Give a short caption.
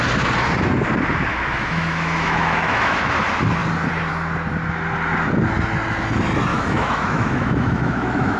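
Highway traffic passing close by: a tanker truck and cars driving past, with tyre and engine noise swelling and fading as each goes by.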